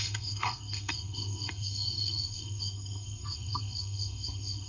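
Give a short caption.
Crickets chirping in fast pulsing trills in the background over a low hum, faint against near silence.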